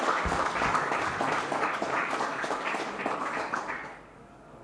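Audience applauding, many hands clapping, dying away about four seconds in.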